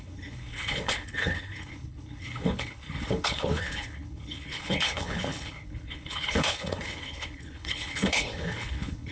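Sharp metallic clinks and knocks, about one a second, from hand-boring a well: men working a drill pipe hung from a bamboo tripod.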